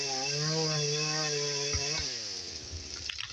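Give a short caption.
Chainsaw running at high revs in a cut, its pitch wavering under load.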